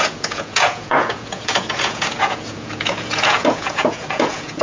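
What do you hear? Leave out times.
Irregular clicks, taps and light rattles of a plastic motorcycle fender assembly and its license plate being handled on a wooden bench as the plate is taken off.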